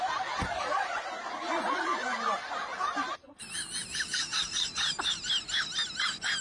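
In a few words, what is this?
laughter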